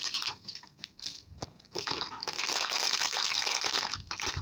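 Crinkly packaging rustled and crumpled by hand as a kit is unpacked: scattered light crackles, then a dense stretch of crinkling starting about two and a half seconds in and lasting over a second.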